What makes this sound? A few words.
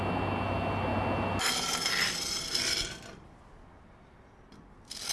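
scraping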